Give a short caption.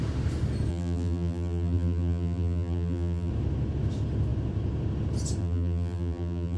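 Cummins ISL9 diesel engine of a 2012 NABI 40-foot transit bus running steadily, heard from inside the cabin.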